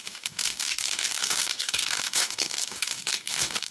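Foil wrapper of a Yu-Gi-Oh booster pack crinkling as it is handled and torn open: a run of irregular sharp crackles.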